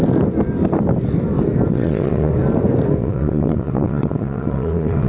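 Engines of off-road side-by-sides working up a rocky climb, a continuous rumble with many sharp knocks through it, and wind buffeting the microphone.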